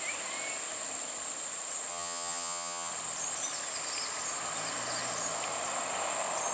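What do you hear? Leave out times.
Insects shrilling in one steady high-pitched drone, with scattered short bird chirps.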